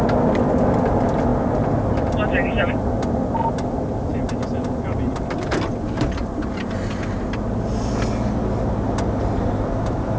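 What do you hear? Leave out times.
Patrol vehicle driving: a steady low road and engine rumble heard inside the cabin, easing off gradually as the vehicle slows.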